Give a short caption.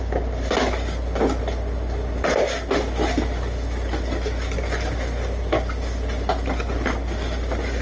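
Cardboard crate boxes being folded and refolded by hand: scattered flaps, taps and knocks of cardboard.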